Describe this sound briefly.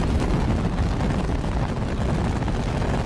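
Space Shuttle Columbia lifting off: the two solid rocket boosters and three main engines running at full thrust in a loud, continuous rumbling roar.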